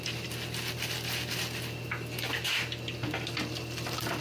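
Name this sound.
deep fryer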